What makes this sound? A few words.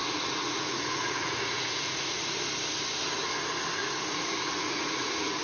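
hair dryer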